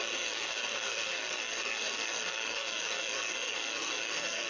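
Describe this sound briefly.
Steady low hiss with faint constant tones and no distinct events.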